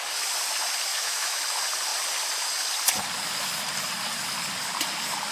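Gas hissing steadily from a canister camping stove as its valve is opened. About two and a half seconds in, a click, and the burner lights with a low rushing flame that keeps burning. A stream runs steadily underneath.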